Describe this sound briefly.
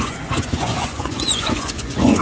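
A pack of street dogs fighting, with short growls and yelps in scattered bursts.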